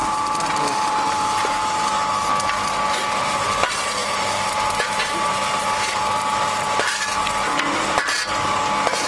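Coal briquette press running steadily as it extrudes coal-fines rods, a dense grinding mechanical noise with a steady high hum and a few sharp clicks.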